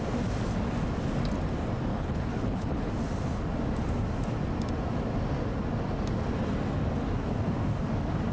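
Steady low rumble of a moving car heard from inside the cabin: road and engine noise as it is driven along a paved highway.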